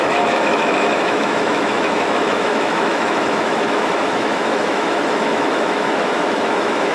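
Engine lathe running under power while a carbide insert tool turns a metal shaft, taking a cut that throws off a curling chip. The spindle drive and the cutting make one loud, steady machining noise with a faint hum running through it.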